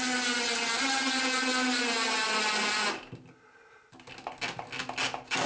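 DeWALT 20V cordless drill driving a screw into a wall bracket: the motor whines steadily for about three seconds, then runs again in a few short bursts near the end as the screw is snugged down.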